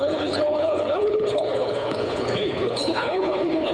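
A basketball bouncing on a gym court, with a couple of sharp hits, among men's voices talking and calling out.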